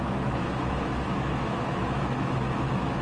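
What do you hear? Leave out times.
Steady room background noise: an even hiss over a low hum, with no distinct events.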